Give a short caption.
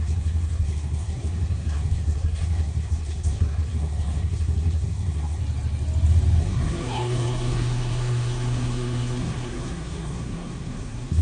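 A cat licking and chewing beef sausage, with wet smacking mouth sounds, over a steady low hum.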